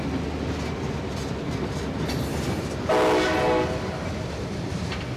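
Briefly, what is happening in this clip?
CSX diesel locomotive passing close by, sounding its horn in the grade-crossing pattern: two long blasts, a short one and a long one. Between the blasts a regularly ringing bell and the steady rumble and clatter of the locomotive and tank-car wheels over the rail joints.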